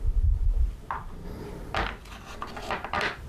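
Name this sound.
pastel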